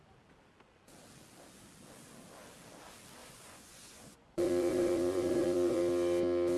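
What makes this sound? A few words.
spray gun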